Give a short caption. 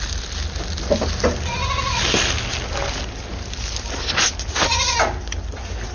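A farm animal bleating in three short calls, each rising and falling.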